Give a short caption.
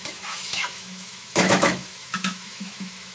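Bahal flower buds frying in a metal kadai: a steady sizzle.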